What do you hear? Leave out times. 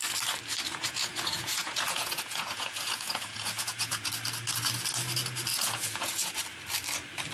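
Paper and card handled on a wooden tabletop: soft rustling and crinkling with many light, sharp ticks and taps as sheets are pressed down, lifted and moved.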